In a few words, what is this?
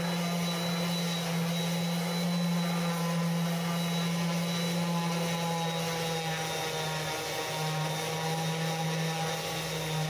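orbital sander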